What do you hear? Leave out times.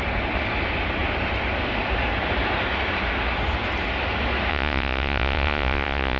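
Airbus A380's four Rolls-Royce Trent 900 jet engines running as the airliner moves along the runway: loud, steady engine noise with a deep rumble underneath.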